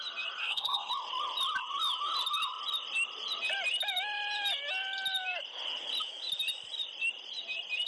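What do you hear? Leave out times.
Songbirds chirping and twittering continuously.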